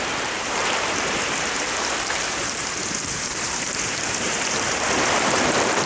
Berck, France - Berck - Plage
Berck - Plage
Avant la marée haute - des bulles d'air crépitent à la surface.